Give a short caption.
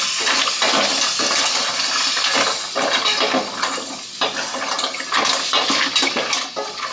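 Mussels in their shells being stirred with a wooden spoon in a stainless steel pot, the shells clacking against each other and the pot over a sizzle.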